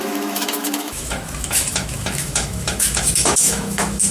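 Rusty steel parts of an old circular saw clinking and scraping against each other as it is taken apart by hand. There is a sharp metallic clank about three and a half seconds in. A faint rising tone runs through the first second.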